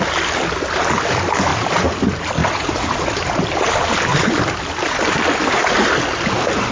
Patmos, Liginou, Griechenland - Meeresstrand, Felsen 01
Patmos, Greece, 31 May